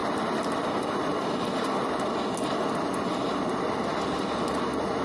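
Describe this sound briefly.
Handheld gas torch burning with a steady rushing hiss, its flame heating oil-contaminated bicycle disc brake pads to burn the contamination out. Occasional sharp ticks sound over the hiss.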